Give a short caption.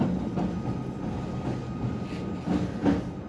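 Tatra-Yug K1M8 tram under way, heard from inside the passenger saloon: a continuous rumble of the running gear and wheels on the rails, with several sharp knocks and clatter.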